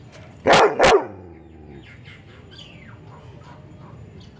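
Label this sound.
dog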